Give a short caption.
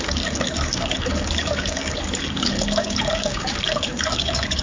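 Aquarium water trickling and splashing steadily, with many small drips and crackles.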